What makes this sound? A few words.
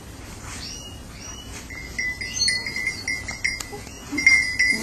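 straw rustling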